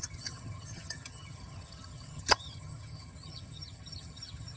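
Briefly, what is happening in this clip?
Outdoor ambience.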